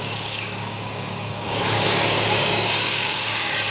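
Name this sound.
marker writing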